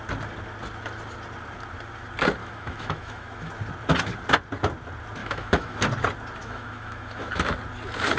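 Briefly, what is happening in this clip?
Plastic traffic cones being lifted, dropped and stacked on the metal deck of a traffic-management truck, a run of irregular knocks and clatters, over the steady low hum of the truck's engine running.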